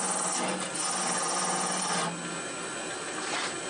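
A turning tool cutting a wooden ball spinning on a wood lathe: a loud hissing, scraping cut in two passes, broken briefly just under a second in, over the lathe's steady motor hum. The cut stops a little past two seconds in, leaving the lathe running on its own.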